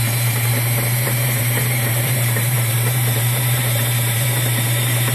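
A metal lathe and a Dremel-style die grinder running together with a steady, even hum, while the grinder's cutter is fed slowly into a spinning rubber stopper to bore a hole.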